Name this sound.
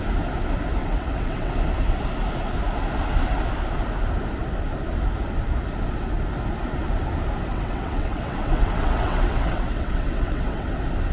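sea waves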